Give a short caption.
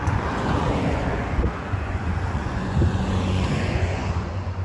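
A car driving past on the road.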